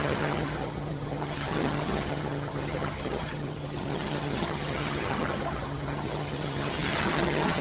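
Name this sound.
ambient noise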